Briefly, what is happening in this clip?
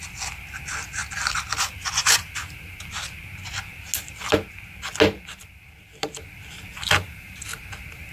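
Clear slime with embedded clay slices being squeezed, pinched and pulled apart by fingers, giving scattered sticky clicks and crackles.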